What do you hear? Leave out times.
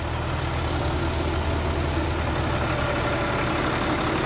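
Caterpillar 3126 inline-six diesel engines in two school buses idling steadily, with a deep low drone and diesel clatter.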